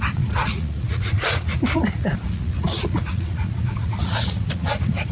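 A small dog panting in quick breaths close to the microphone, over a steady low hum.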